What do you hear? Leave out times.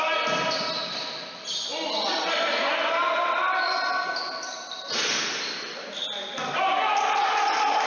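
Basketball game sounds in a sports hall: players' voices calling out over the ball bouncing on the wooden court, with the hall's echo.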